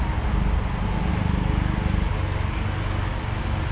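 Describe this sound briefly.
Electric pedestal fan running close by: a steady rushing noise with a low hum.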